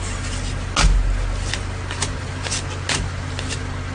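Trading cards being handled and flipped by hand: a few light clicks and taps, with a soft thump about a second in, over a steady low hum.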